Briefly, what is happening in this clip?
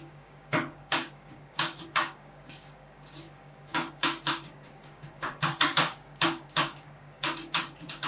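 Metal spatulas chopping and tapping on a steel ice-cream-roll cold plate, smashing chocolate-nut bars into the ice cream.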